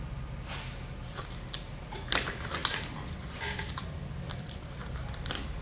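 Gloved hands handling a clamped, resin-wet carbon fibre wrap on a landing-gear part: scattered rustles, soft clicks and light taps, the sharpest about two and a half seconds in, over a steady low hum.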